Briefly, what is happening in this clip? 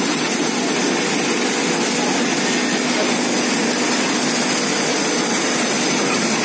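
CPVC pulveriser running steadily under load, grinding CPVC plastic into fine powder, a loud, even machine noise with no change throughout.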